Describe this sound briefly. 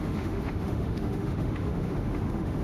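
Steady jet-engine and airflow rumble inside the cabin of a Boeing 737-500 with CFM56-3 engines as it touches down and rolls out on the runway.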